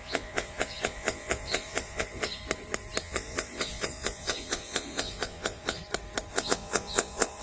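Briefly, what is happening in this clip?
Small electric-motor drive of a DIY model motorbike running.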